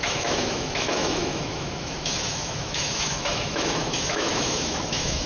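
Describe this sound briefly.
Repeated scraping and sliding noises, a dozen or so irregular bursts that each fade quickly, as the incline conveyor's stainless-steel frame is shifted about and handled.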